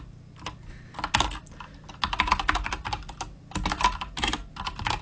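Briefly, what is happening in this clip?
Typing on a computer keyboard: a few separate keystrokes.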